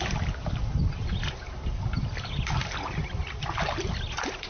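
A hooked snakehead thrashing at the surface of a muddy stream: irregular splashes over a low rumble.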